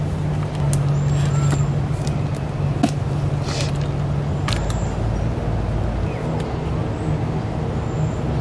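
Steady low hum of a distant motor, with one sharp click about two and a half seconds in.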